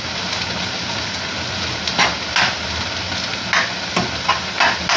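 A cooking utensil stirring a frying pan of tomato stew on a gas stove, clacking sharply against the pan about seven times in the second half over a soft, steady sizzle.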